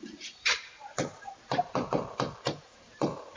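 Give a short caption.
Chalk writing on a blackboard.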